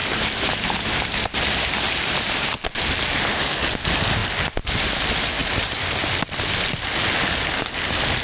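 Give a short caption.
Heavy hail, stones about 2 cm across, falling with rain and pelting an asphalt road: a dense, steady hiss of impacts.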